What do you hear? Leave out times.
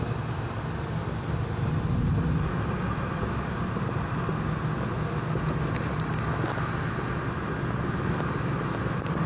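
Thunderstorm ambience.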